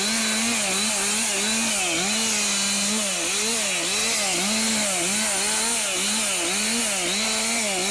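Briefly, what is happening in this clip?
Two-stroke chainsaw running at high revs while limbing a felled tree.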